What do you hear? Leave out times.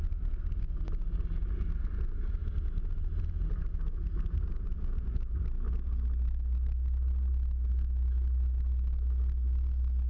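Toyota Hilux pickup driving over rough grass, picked up by a camera suction-cupped to its bodywork: a steady, heavy low rumble of engine and body vibration.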